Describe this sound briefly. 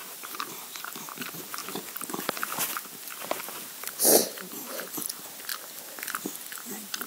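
Beagle chewing a hard dog chew: irregular small crunches and clicks of teeth.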